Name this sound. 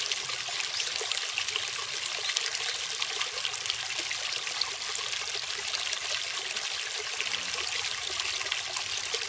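weir water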